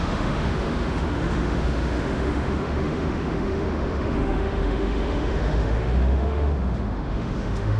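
City street traffic: a car passing close by and other engines running, a steady rush of road noise, with a deeper engine hum coming in near the end.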